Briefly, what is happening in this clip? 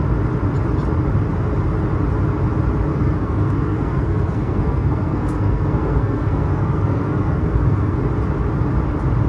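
Steady cabin noise of an Airbus A220-300 in flight: the constant low rush of airflow and the Pratt & Whitney PW1500G geared turbofan engines, holding an even level throughout.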